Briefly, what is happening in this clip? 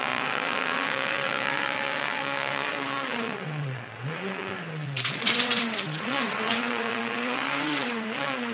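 Peugeot 405 Turbo 16 Pikes Peak rally car's turbocharged engine at full effort, its pitch climbing and dropping sharply again and again as the revs rise and fall through the corners, with brief bursts of tyre and gravel noise.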